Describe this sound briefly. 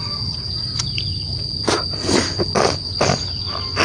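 Insects trilling outdoors as a steady high-pitched drone.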